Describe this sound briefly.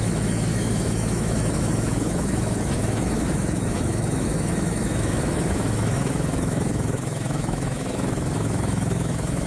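Helicopter running on the ground with its rotor turning: a steady, loud drone with a thin high whine above it.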